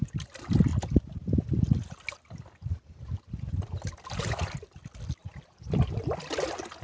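Small waves lapping and sloshing against rocks at the water's edge, with wind buffeting the microphone in uneven low rumbling gusts.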